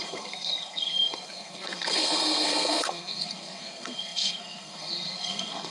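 A camera's lens zoom motor whirring for about a second, roughly midway, as the shot zooms in. Short, curved chirping whistles from small birds repeat throughout, and there are a few sharp clicks.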